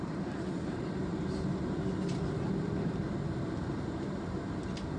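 Boeing 747-400 engines at low taxi power, heard from inside the passenger cabin as a steady drone with a constant low hum.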